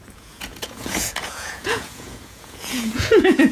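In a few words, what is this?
voice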